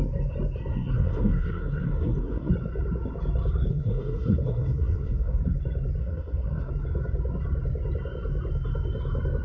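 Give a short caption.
Low, steady rumble of a large container ship's engines and its harbour tug working across the water.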